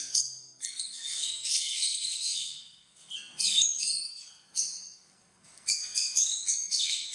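A flock of peach-faced lovebirds chattering in shrill, high-pitched chirps and squawks, overlapping in quick bursts, with a short lull a little past the middle before the chatter picks up again.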